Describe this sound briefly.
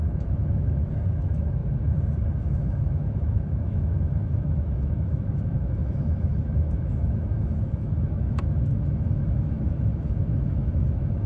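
Steady low rumble inside the cabin of an Airbus A350-1000 on final approach with flaps extended: airflow over the airframe and the Rolls-Royce Trent XWB engines at approach power.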